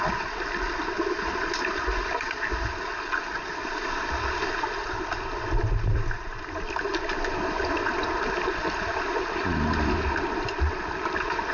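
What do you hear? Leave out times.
Underwater sound in a swimming pool during underwater hockey play: a steady watery hiss with many sharp clicks and knocks, and a few dull thumps.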